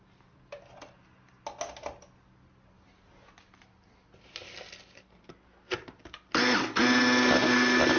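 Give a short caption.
A few light clicks and knocks of handling.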